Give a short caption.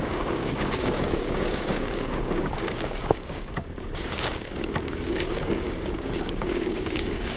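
Small RC crawler truck driving slowly, its electric motor and gearbox giving a steady whine while the tyres crunch and crackle over dry leaves and hard, cracked dirt.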